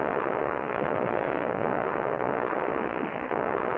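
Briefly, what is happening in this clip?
Heavy small-arms gunfire: many shots overlapping into a dense, continuous crackle.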